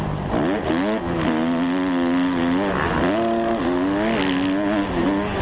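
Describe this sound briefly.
Motocross dirt bike engine heard onboard, revving hard and easing off over and over, its pitch climbing and dropping as the rider accelerates and backs off around the track. Wind rushes over the microphone.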